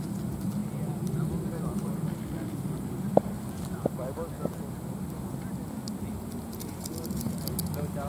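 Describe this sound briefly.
Open-air cricket field ambience.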